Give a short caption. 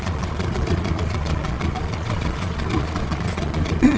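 Boat engine idling steadily, with a fast even beat.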